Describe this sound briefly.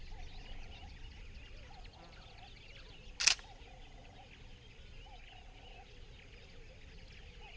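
Birds chirping and calling in dry bush.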